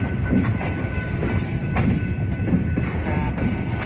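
Freight train's covered hopper car rolling past over a grade crossing: a steady rumble of steel wheels on rail, with irregular clacks as the wheels cross the rail joints.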